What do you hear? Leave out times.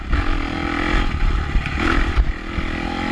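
Off-road dirt bike engine revving up and down as the throttle is opened and closed repeatedly over rough trail, with a heavy low rumble of wind and jolting on the rider's camera.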